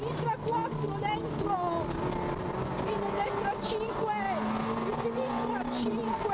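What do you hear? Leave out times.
Peugeot 106 rally car engine heard from inside the cabin, pulling hard through the revs and shifting.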